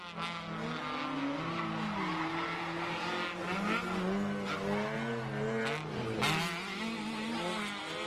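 Rally cars at full effort on a night special stage passing one after another, their engines revving high with the pitch climbing and dropping again and again as they drive through.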